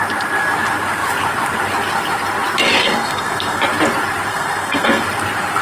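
Mango pakoras sizzling steadily as they deep-fry in hot oil in a metal kadai, with a perforated slotted spoon scraping and knocking against the pan several times, loudest about two and a half seconds in.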